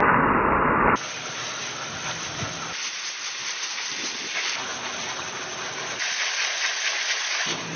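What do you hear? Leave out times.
Adjustable hose spray nozzle hissing as its jet of water strikes a pleated pool filter cartridge and splashes into a tub below.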